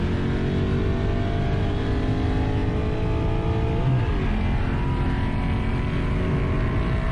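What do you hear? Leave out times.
A 2015 Ford Mustang GT's 5.0 L V8, fitted with long-tube headers and a cold-air intake, accelerating hard through the gears of its six-speed manual, heard from inside the cabin. The engine note climbs, drops at each upshift and climbs again, several times over.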